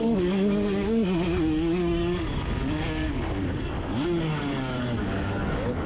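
Off-road dirt bike engine under throttle, its pitch wavering up and down with the throttle over rough ground, then a quick rev-up about three and a half seconds in.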